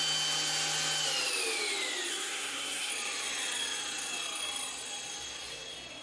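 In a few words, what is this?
angle grinder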